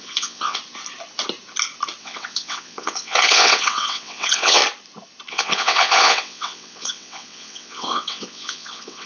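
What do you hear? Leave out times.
A person chewing and crunching sweets close to the microphone: many small, irregular crunches.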